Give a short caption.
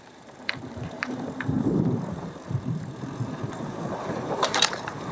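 Cube Analog hardtail mountain bike ridden along a dirt trail: tyres rolling on dirt with wind on the microphone.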